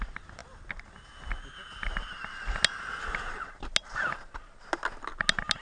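Traxxas Summit RC truck's electric motor whining as it drives over snow, the pitch shifting with the throttle, mixed with sharp irregular crunches of footsteps in snow.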